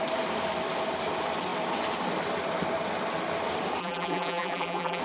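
Steady rush of water pouring from a pipe into a concrete tank, with children's splashing, over a steady mechanical hum.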